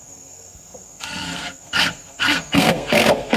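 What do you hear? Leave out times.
Hammer nailing wooden trim.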